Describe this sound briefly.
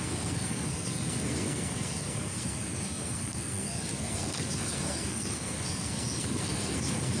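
Wind rumbling on the microphone over water sloshing as a fishing net is hauled in by hand through waist-deep swamp water, with a few sharp splashes.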